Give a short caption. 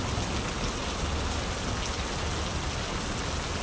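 Steady rain falling and spattering on wet pavement, an even hiss throughout.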